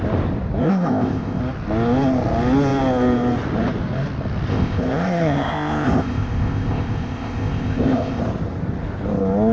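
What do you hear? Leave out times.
Motocross bike engine from on board, revving hard and backing off again and again through the track's jumps and turns, its pitch climbing and falling with each throttle change.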